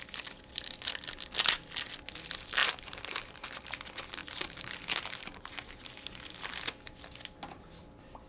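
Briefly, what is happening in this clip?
Trading-card pack wrapper being torn open and crinkled by hand.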